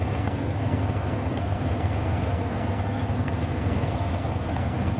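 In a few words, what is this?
truck engine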